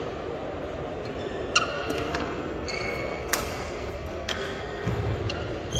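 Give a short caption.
Badminton rally: sharp racket strikes on the shuttlecock at irregular intervals, with short squeaks of shoes on the court mat, echoing in a large hall.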